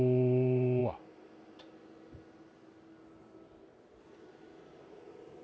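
A man's drawn-out "hellooo" into a radio microphone, held on one steady pitch and ending about a second in: a voice test keying the radio to drive the amplifier for a power reading. After it only a steady low hum with a faint hiss remains.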